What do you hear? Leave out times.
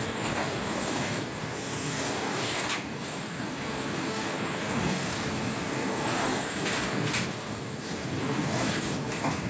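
Fully automatic sack-bagging machine (ERC Baxmatic with ProPak JN) running while it fills jute and net sacks.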